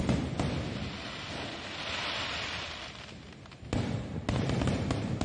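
Diwali aerial fireworks going off close by: a rapid volley of bangs and crackles, easing into a steadier crackling hiss for about two seconds, then a dense run of bangs again from about three and a half seconds in.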